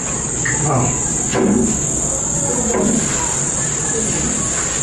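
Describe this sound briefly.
Crickets chirring in one steady, high-pitched drone, with scattered short clicks and knocks from eating.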